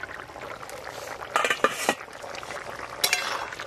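Spatula scraping and clinking against a stainless steel bowl as fried brinjal pieces are pushed into a pot of boiling curry. The clattering is loudest about one and a half seconds in and again about three seconds in, over the bubbling of the broth.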